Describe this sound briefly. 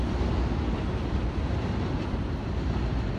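R142 subway train running away along an elevated steel structure.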